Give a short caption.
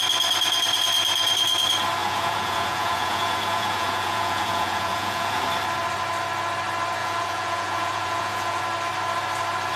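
Small metal lathe running steadily with a gear whine.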